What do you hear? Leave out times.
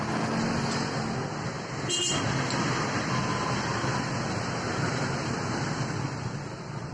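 Steel parts of an angle grinder and its mounting bracket knocking and clinking together as they are handled and fitted on a workbench.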